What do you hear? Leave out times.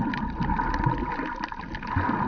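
Underwater noise heard through a submerged camera's microphone: muffled rumbling and sloshing of water with a faint steady hum underneath.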